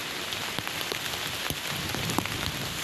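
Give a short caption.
Steady rain falling, an even hiss with single drops striking close by every so often.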